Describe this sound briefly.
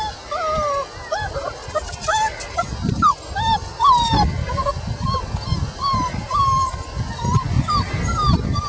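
Five-week-old Border Collie puppies whimpering.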